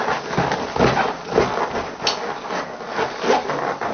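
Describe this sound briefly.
Rubber wellington boots being pulled off and on: irregular rubbing and scraping of rubber, with scattered knocks of the soles on a tiled floor.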